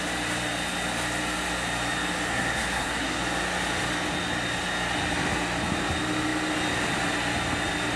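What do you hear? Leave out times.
Carpet extractor's vacuum motor running steadily with a steady whine as the cleaning wand is drawn across an area rug, sucking the rinse water back out of the pile.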